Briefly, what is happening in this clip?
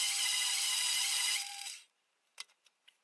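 Metal-cutting bandsaw running with a steady high whine as an aluminium bar is turned against the blade and cut.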